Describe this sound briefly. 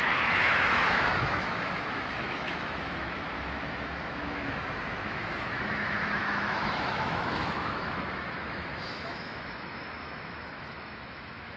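City bus engines and heavy road traffic passing on a multi-lane avenue.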